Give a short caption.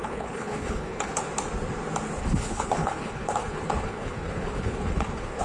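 Screwdriver clicking and scraping against the terminal screw of a modular switch as a wire is screwed in tight.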